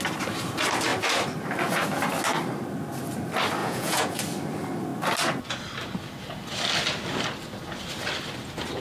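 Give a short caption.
Sheets of paper being handled, a series of short, crisp rustles.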